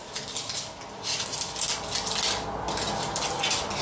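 Small paper slip from a fortune cookie being unfolded by hand: light, irregular rustling and crinkling.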